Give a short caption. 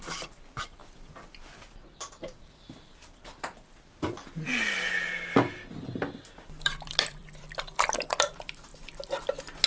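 Kitchen clatter: a metal ladle and dishes knocking against a cast-iron cauldron of stew, with liquid dripping.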